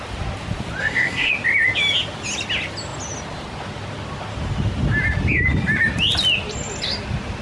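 A bird singing: two short runs of quick chirpy phrases, one about half a second in and one past the middle. A low rumble comes with the second run.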